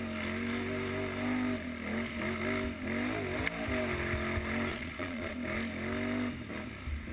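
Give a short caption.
Utility ATV engine revving hard and easing off over and over as the rider works the throttle along a rough dirt trail, with the machine clattering over the bumps.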